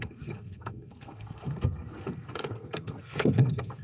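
Wet fishing net being hauled by hand over the side of a small boat: water splashing and dripping, the net rustling and knocking against the hull in quick irregular clicks, with one louder thump about three-quarters of the way in.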